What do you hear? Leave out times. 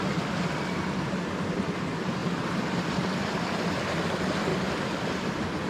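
Rocky stream rushing over small cascades: a steady, even rush of water.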